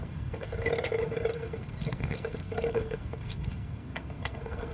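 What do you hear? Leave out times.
Lemon being cut with a knife and squeezed by hand, its juice pattering and squishing into a wide aluminium pan in several short bursts.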